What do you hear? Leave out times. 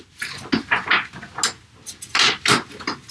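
A sheet of sublimation paper being handled and loaded into an Epson ET-2720 inkjet printer: a string of short paper rustles and plastic clicks and knocks.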